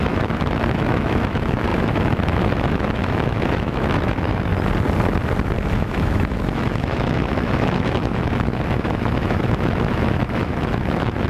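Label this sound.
drone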